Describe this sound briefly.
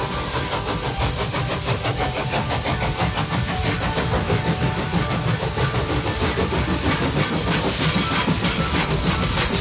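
Park road train passing close by.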